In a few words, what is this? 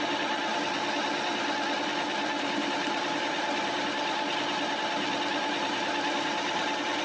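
sewing machine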